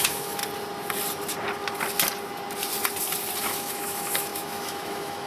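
HP LaserJet 9050dn laser printer running after feeding out an A3 page, printing normally with a new compatible toner cartridge: a steady hum with a faint constant tone. Short clicks and paper rustling come over it as the printed sheet is handled.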